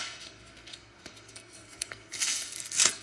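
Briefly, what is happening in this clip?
Cardboard-and-plastic blister packaging of a Pokémon promo card being pulled open by hand.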